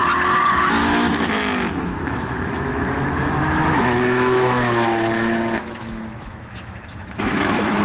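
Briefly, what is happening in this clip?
Cars drifting with their tires spinning and squealing loudly, engines held at high revs with the pitch swinging up and down. Later an engine revs up in several quick rising sweeps.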